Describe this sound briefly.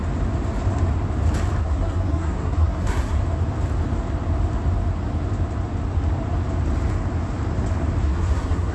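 Inside a city transit bus on the move: a steady low engine and road rumble with scattered rattles and clicks from the body and fittings.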